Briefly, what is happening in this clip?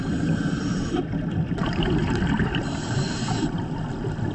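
Scuba regulator breathing heard underwater.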